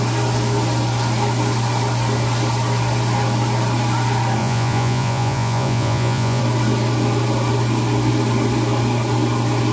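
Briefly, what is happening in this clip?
Loud, steady machinery drone with a strong constant low hum, unchanging throughout.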